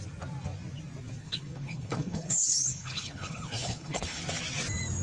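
A baby monkey crying, with one loud, shrill squeal about two and a half seconds in. Clicks and knocks come from close by, over a low steady rumble.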